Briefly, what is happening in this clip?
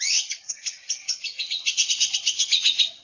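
Long-tailed shrike (cendet) singing a rapid, continuous string of sharp high notes mixed with buzzy chattering passages.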